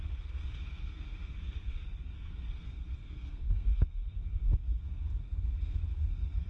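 Inside a moving car in a wind storm: a steady low rumble of road and wind noise while driving through heavy rain, growing louder and gustier about halfway through, with a few sharp taps in the middle.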